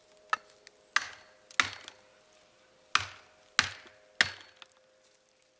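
An axe swung down onto a plastic felling wedge, hammering it into a saw cut in a stump: six sharp knocks in two sets of three. The wedge spreads the cut so the notch in the stump's top clamps the chainsaw bar like a vise.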